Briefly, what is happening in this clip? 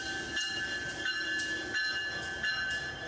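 Metra EMD F59PHI diesel locomotive, with a 12-cylinder EMD 710 engine, running as it makes a light engine move.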